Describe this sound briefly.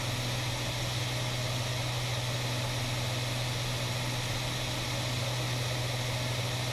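Beriev Be-103 amphibian's twin piston engines and propellers running in steady flight, a constant low drone with a heavy rush of wind over the outside-mounted microphone.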